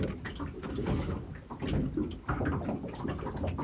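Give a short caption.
Water slapping and sloshing against a small fishing boat's hull, an irregular run of low splashes and knocks.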